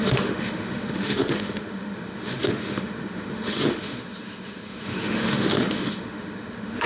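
Knife cutting through rolled-up collard green leaves and knocking on a cutting board, one sharp cut about every second, with a quick double cut near the end.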